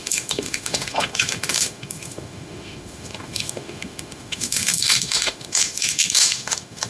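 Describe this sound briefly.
Close-up crunching and crackling of Argentine red shrimp shells being bitten, chewed and peeled apart by hand. The crackles come in bunches, with quiet pauses between them.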